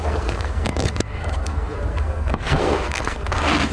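Low, steady rumble of a motorcycle engine idling, with a few sharp clicks and a louder burst of rustling noise near the end.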